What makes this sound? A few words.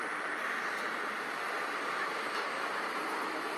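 jet airliner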